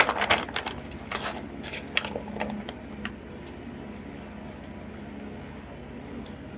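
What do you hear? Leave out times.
Sheets of paper rustling and crinkling as they are handled and leafed through, in irregular clusters, over a steady low hum.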